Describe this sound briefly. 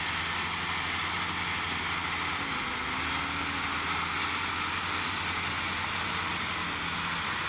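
Diesel engine of a Shantui SD16L crawler bulldozer running steadily under load as it pushes dirt: a constant low engine hum under a broad mechanical noise.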